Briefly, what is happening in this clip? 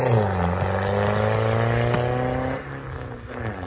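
Several cars in turn accelerating hard away, each engine revving up with a rising pitch that drops back at each gear change.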